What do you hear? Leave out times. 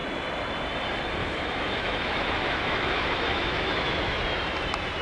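Airbus A330-300 airliner on final approach, its twin turbofan engines giving a steady rush with a high whine, slowly getting louder.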